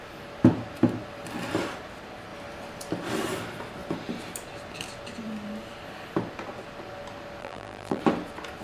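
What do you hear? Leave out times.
Screwdriver turning out the small screws at the rear of an inverter's finned metal case, with scattered metal clicks and clinks as the tool meets the screw heads and the screws are set down on the desk. A faint steady hum runs underneath.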